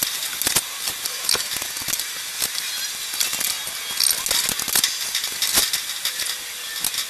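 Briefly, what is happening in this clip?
Thin masking tape being pulled off the roll and pressed down onto a painted motorcycle fuel tank.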